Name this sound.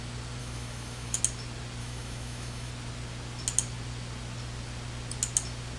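computer mouse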